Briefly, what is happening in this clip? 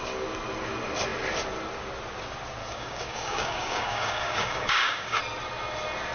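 Knife slicing down through the tough rind of a ripe pineapple and scraping against the fruit and cutting board: irregular short crunching cuts.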